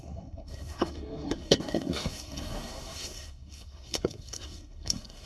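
Handling noise: a few sharp clicks and light scraping as the rubber sunroof drain hose is handled beside the driver's kick panel and the camera is moved, over a low steady rumble.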